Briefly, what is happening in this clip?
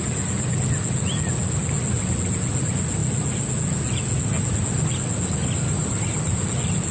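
Insect chorus: a steady, high-pitched cricket-like drone that does not change.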